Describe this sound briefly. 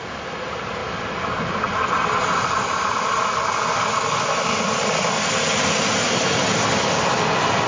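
Swiss Federal Railways (SBB) electric locomotive and container freight train passing close by.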